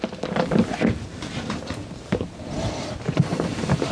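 Scattered knocks, taps and rustling of a person moving about close to the microphone. The loudest knocks come about a second in and just before the end.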